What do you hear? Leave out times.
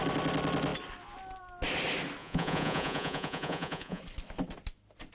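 Automatic weapons firing in long, rapid bursts, each run of shots broken by a short pause before the next burst starts.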